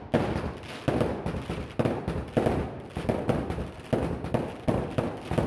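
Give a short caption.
Festival fireworks.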